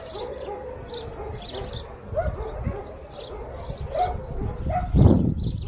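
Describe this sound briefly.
Puppies yipping and giving short, high barks over and over while they play together.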